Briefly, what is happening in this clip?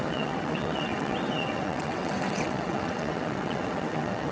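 Steady rushing of river water from nearby rapids.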